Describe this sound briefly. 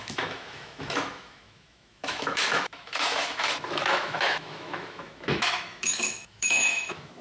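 Cosmetic bottles, jars and brushes clinking and tapping as they are moved around and set down on a wooden makeup vanity. The vanity's wooden drawers are opened and shut among them: a long irregular run of small knocks and clatters.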